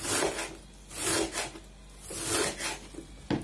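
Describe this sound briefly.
Kitchen knife finely shredding a head of white cabbage on a cutting board.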